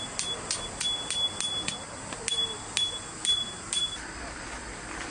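A quick run of about a dozen metallic taps, each with a short bright ring, roughly two to three a second, stopping about four seconds in.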